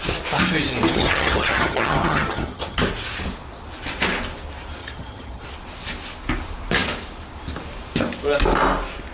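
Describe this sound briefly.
Metal demolition tools (crowbar, hammer, hatchet) striking and prying at an old timber door frame to knock it out. Irregular knocks.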